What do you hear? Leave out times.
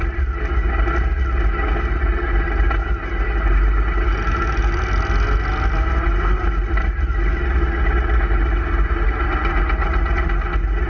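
Group of motorcycles riding: steady engine drone whose pitch rises and falls slowly a few times, under heavy wind rumble on the bike-mounted microphone.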